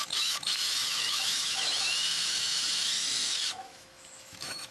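Electric drill with a 1/4-inch bit, run at high speed, boring through thin copper sheet into a wooden backing block. It starts with a couple of quick bursts, then runs steadily for about three seconds before stopping, with one more short burst near the end.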